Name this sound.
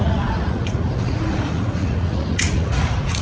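lighter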